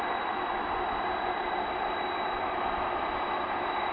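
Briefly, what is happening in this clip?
Boeing 747-400ER freighter's four turbofan engines running at taxi idle: a steady rushing jet noise with a constant high whistle.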